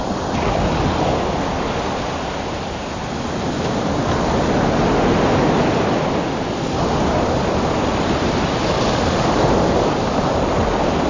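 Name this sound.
ocean waves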